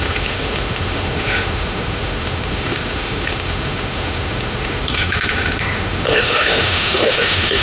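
Chopped garlic and green chillies frying in ghee in a clay pot: a faint sizzle at first, then, about five and a half seconds in, a much louder sizzle with the clatter of a spatula stirring and scraping.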